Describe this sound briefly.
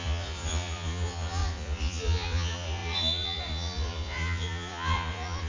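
A basketball being dribbled and bounced on a hardwood court in a large echoing hall.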